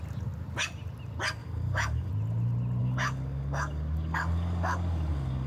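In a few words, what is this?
dog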